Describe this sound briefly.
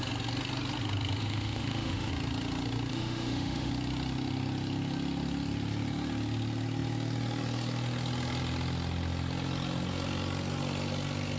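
Tractor's diesel engine running while driving slowly, its pitch sinking as it eases off.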